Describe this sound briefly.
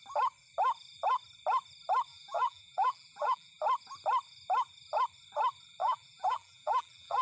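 White-breasted waterhen calling.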